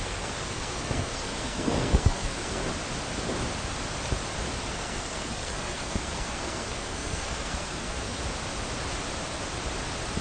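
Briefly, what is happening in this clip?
Steady hiss of room noise.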